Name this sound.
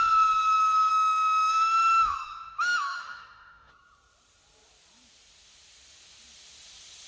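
steam locomotive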